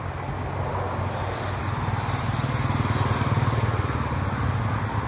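An engine running steadily with a low hum, growing louder toward the middle and easing a little near the end.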